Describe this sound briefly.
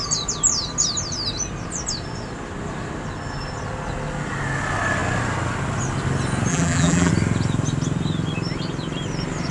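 A caged white-eye (pleci), a wild-caught bird just starting to sing, gives bursts of fast, high twittering chirps several times. A low rumble of passing traffic swells and fades underneath.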